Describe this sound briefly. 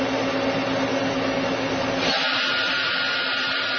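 CNC turning centre machining brass bar stock: a steady cutting and spindle whine with chip noise.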